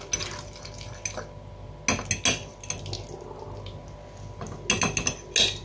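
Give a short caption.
Metal fork clinking and scraping against a plate while twirling tagliatelle: scattered short clicks, some in quick clusters, over a quiet background.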